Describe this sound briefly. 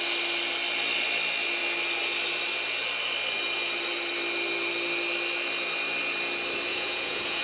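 Griot's Garage G15 15 mm long-throw orbital polisher running steadily on speed 4 while its foam pad works finishing sealant over a painted panel.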